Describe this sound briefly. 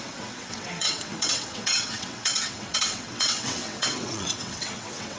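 A metal fork clinking and scraping against a plate of fried rice while someone eats.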